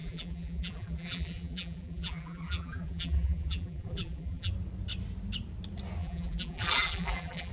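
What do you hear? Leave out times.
Newly hatched budgerigar chick peeping.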